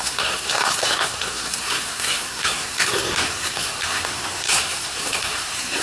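Wooden spatula tapping and scraping as it presses sticky rice into a square on a mung-bean crepe in a wok, with irregular sharp clicks over a soft, steady sizzle from the low heat.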